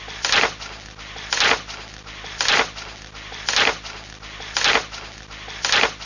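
Slow footsteps: seven even steps about a second apart.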